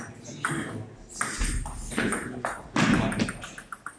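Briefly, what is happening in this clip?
Table tennis rally: the celluloid ball clicking off bats and table in quick succession.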